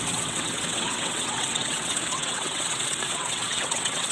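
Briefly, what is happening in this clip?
Steady rushing of running water, an even hiss-like wash with no breaks or changes.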